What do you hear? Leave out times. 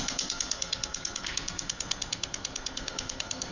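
A KYW series pulsed laser welding machine firing a rapid, even train of sharp ticks, one per laser pulse, as it spot-welds the seam of a metal mesh cone. It fires in two long runs. Between the runs the machine gives a steady hum with a thin whine.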